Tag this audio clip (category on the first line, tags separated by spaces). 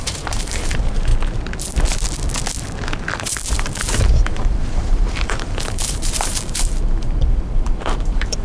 Sound effects > Animals
Rode Early-morning NT5-o gravel 81000 Omni France City August Single-mic-mono night Mono 2025 Albi Tarn frog Occitanie hopping NT5o FR-AV2 Tascam